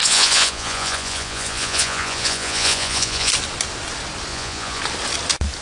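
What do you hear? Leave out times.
Dry leaves and twigs rustling and crackling underfoot and under hand.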